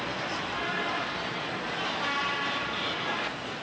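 Busy city street ambience: steady traffic noise and the chatter of a crowd. A vehicle horn sounds about two seconds in.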